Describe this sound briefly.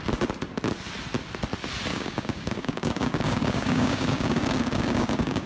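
Fireworks display.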